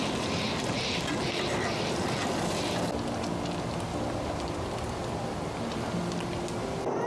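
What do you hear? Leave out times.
Dumplings and egg sizzling as they fry in a stainless steel pan over a gas burner, with a spatula scraping and turning them in repeated strokes.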